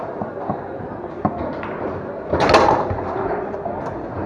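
Tornado foosball table in play: sharp clacks of the ball and rod men, with one loud bang a little past halfway through.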